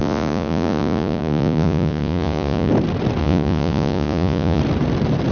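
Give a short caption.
Steady wind noise on a helmet-mounted camera's microphone while riding a 1985 Honda CB650SC Nighthawk motorcycle, with the bike's road and engine noise underneath.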